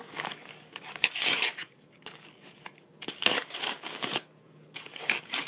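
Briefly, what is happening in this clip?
Crinkling and rustling of a yellow padded paper mailer envelope being handled and cut open with a folding knife, in uneven bursts with brief pauses.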